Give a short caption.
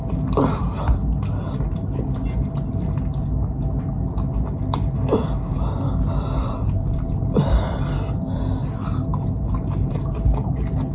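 Close-up chewing and mouth sounds of a person eating fried chicken, with scattered short clicks and smacks over a steady low hum.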